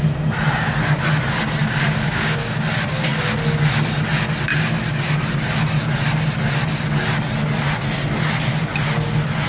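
Table knife sawing back and forth through a thick wagyu steak, a rapid rasping scrape stroke after stroke, with a sharper click about four and a half seconds in.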